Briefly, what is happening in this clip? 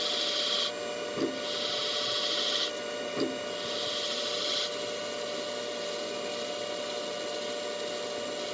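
CNC lathe boring out a cast aluminium turbo compressor housing, with the cutting tool working under flood coolant.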